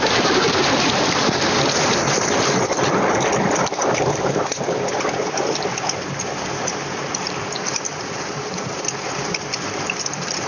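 Steady, loud rush and splash of falling water at a waterfall that is partly iced over.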